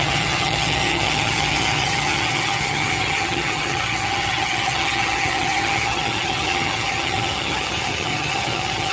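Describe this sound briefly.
Handheld hair dryer running steadily, a rushing of air with a faint steady whine, blowing onto a wet kitten's fur to dry it after a bath.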